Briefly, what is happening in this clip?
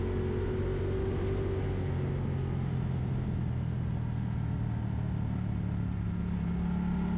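Ducati Diavel's L-twin engine running under way. Its pitch climbs slowly and drops suddenly several times along the way, over a steady low rumble.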